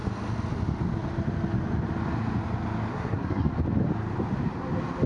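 A car driving past on the road, its engine and tyres mixed with wind rumbling on the microphone.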